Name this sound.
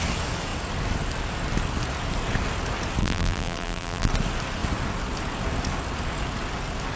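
engine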